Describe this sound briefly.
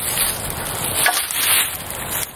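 Freshly lit wood kindling fire burning and crackling, with sharp pops scattered over a steady hiss as the flames catch.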